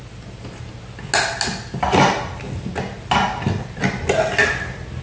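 Pop-up sink stopper knocking and clicking in the drain opening as it is pressed and worked against the pivot rod, trying to make its slot lock onto the rod; a string of irregular short knocks from about a second in, the stopper not yet engaging.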